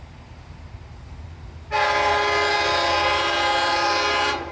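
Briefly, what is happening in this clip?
Long Island Rail Road train's horn sounding the grade-crossing signal as it approaches: two long blasts, one short, and a final long one, over the low rumble of the oncoming train. After the horn, the train passes with rumbling and wheel clatter on the rails.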